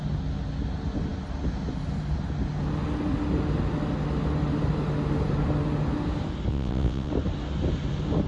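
Steady low drone of the ferry Excellent's engines and funnel exhaust, heard from the open deck, with wind rushing on the microphone. A low hum in the drone stops about two-thirds of the way through.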